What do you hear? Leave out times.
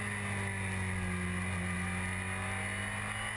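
BMW sport bike's inline-four engine running hard on a track, heard from a camera mounted on the bike.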